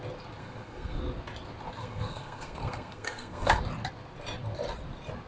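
Metal spoon stirring a thick coffee-and-sugar mixture in a ceramic bowl: faint, irregular clicks and scrapes against the bowl, with one louder tap about three and a half seconds in.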